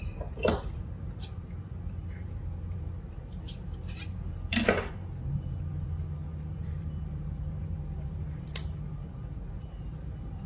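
Hands handling a small cotton garment: cloth rustling, with a few short sharp clicks (the loudest about four and a half seconds in), over a steady low hum.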